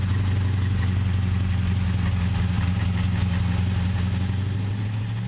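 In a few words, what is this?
car engine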